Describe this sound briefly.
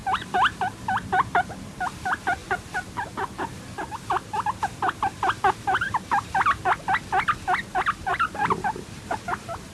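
Guinea pig chutting while exploring.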